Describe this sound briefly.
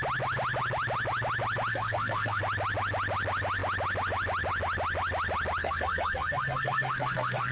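A test tone played at full volume through a stack of horn loudspeakers on a sound-system cart.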